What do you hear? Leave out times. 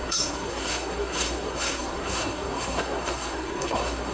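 Kitchen knife slicing and scraping fat off a raw beef roast on a plastic cutting board, a soft repeated rubbing.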